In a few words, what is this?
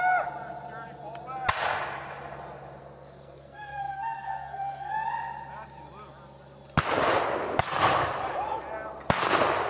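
musket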